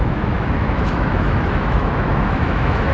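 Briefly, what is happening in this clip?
City street traffic: a steady hum of passing cars.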